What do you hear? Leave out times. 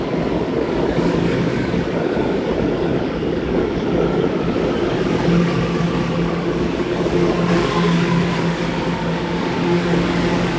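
New York City subway train pulling into a station, its wheels rumbling steadily on the rails.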